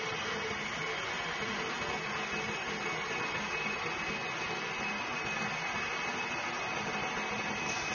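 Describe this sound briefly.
Twin-spindle CNC wood lathe running and cutting two wooden drumstick blanks at once.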